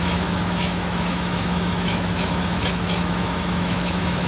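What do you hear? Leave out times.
Small RC helicopter tail servo buzzing steadily as it strains against a binding tail linkage at full rudder travel: the servo limit is set past where the linkage stops.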